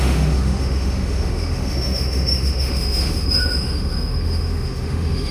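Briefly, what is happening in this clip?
Long container freight train rolling past: a steady low rumble of steel wheels on rail with occasional clacks at the rail joints.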